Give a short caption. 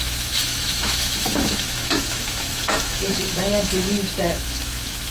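Cubed chicken sizzling in olive oil in a small skillet as it is stirred, with a few sharp clicks.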